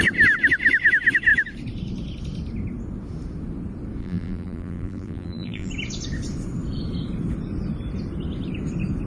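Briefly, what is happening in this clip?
Several wild birds singing and calling, with many short chirps and trills overlapping.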